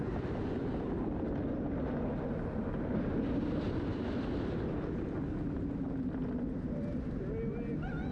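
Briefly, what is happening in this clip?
Steel floorless roller coaster train running along its track, a loud steady rumble whose pitch rises and falls as it swoops through the banked turns, with wind buffeting the rider-mounted microphone.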